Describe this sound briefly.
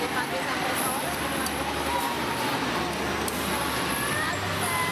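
Steady crowd hubbub of many overlapping voices in a shopping mall, with a low, steady hum underneath.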